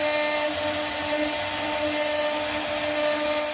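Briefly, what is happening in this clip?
CNC router spindle running with a steady whine while its bit carves a relief into a wooden panel, with the noise of the cut over it.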